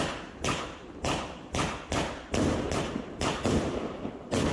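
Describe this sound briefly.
Aerial fireworks bursting overhead.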